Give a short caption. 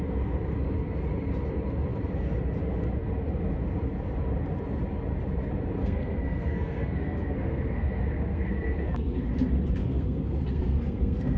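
Cabin noise inside an SRT high-speed train car under way.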